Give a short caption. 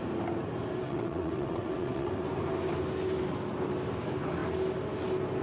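Hydraulic excavators working: a diesel engine running under a steady hydraulic whine, with irregular clunks and rattles of spoil and rubbish being tipped into open steel railway wagons.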